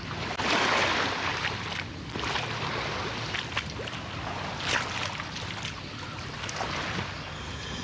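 Footsteps wading and scuffing along a shallow, stony creek bed: a steady noisy hiss with several louder, uneven splashes and scrapes.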